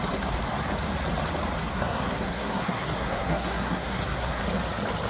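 Creek water pouring out of a rusted metal culvert pipe and splashing over rocks into a shallow stream: a steady rushing and burbling.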